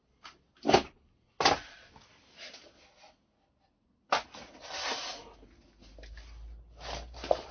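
Irregular plastic and metal knocks and clicks, with a short scraping rustle midway, from a vacuum cleaner's hose handle, metal wand and floor nozzle being handled; the loudest knock comes about a second in. The vacuum's motor is not running.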